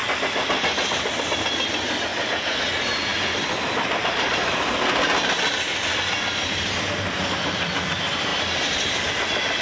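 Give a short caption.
Steel wheels of a long freight train's hopper, tank and box cars rolling past at speed: a loud, steady rumble and rattle with a fast clickety-clack over the rail joints.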